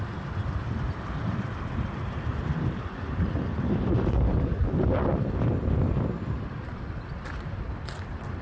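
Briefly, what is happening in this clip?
Footsteps crunching on gravel over a low outdoor rumble.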